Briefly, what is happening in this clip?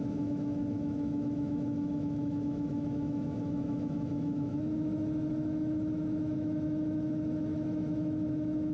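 Twin electric ducted fans of a Freewing A-10 Thunderbolt II RC jet, heard from on board over wind rush.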